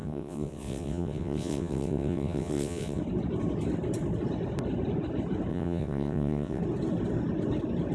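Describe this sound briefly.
Airliner cabin noise during the landing approach, heard from a window seat.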